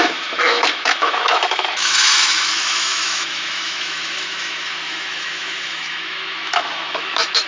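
Dry rice grains pouring from a stainless-steel cup into the inner pot of a small Thanko rice cooker, a rattling hiss lasting about a second and a half. A few clicks of the cord and pot being handled come before it, and the plastic lid clicks into place near the end.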